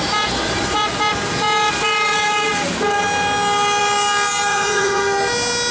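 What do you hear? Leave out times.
Car horns of a wedding convoy honking in celebration: several horns hold long overlapping blasts at different pitches.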